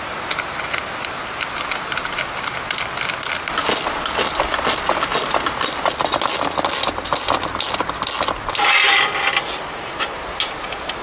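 Sharp metallic clicks and rattles of hand tools and bolts as brackets are fitted, quickening into runs of rapid clicking like a socket ratchet being worked. A short scrape or rustle about eight and a half seconds in.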